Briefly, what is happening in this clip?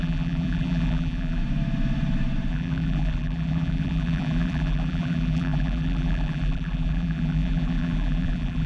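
Turbocharged Cummins NH-180 inline-six diesel of an International F-210D dump truck running steadily under way, heard from inside the cab.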